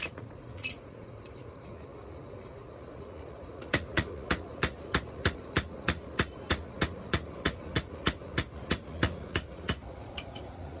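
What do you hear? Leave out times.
Blacksmith's hand hammer forging an axe head on a steel anvil.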